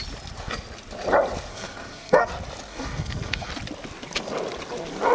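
Poodle barking three times, a second or more between barks.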